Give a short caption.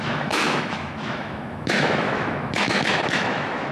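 A rapid string of shotgun shots from hunters firing at doves.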